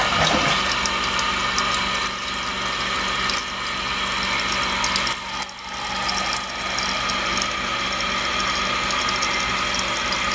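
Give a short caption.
2009 Eljer toilet flushing.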